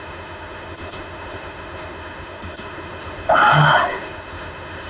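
Computer mouse double-clicked twice, about a second and a half apart, then a short breathy vocal sound, like a sigh or exhale, lasting about half a second.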